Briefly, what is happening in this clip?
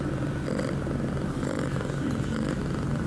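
A female ragdoll cat in heat purring steadily close to the microphone while being stroked, with brief scattered rustles through the purr.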